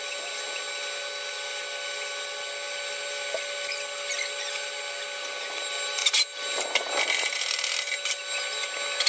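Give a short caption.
Steady machine whine over a hiss, with a few short bursts of metal clatter and knocks as steel pipe and stove parts are handled.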